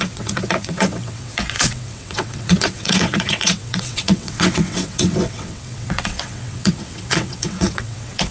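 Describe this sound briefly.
Small plastic mini ink-pad cubes clicking and clattering as they are sorted through, picked up and set down on the desk: many quick, irregular taps and clicks, a few of them sharper knocks.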